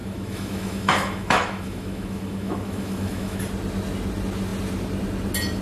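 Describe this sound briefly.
Dishes and cutlery clinking and knocking.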